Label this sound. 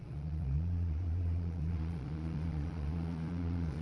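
colored pencil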